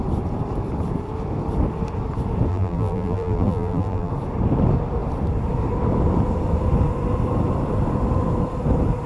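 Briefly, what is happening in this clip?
Wind rushing over the microphone and tyres rumbling on a tarmac path.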